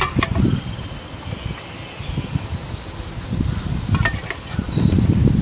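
A metal spoon clinking twice against a metal pot, over rustling handling noise and thin high insect chirping.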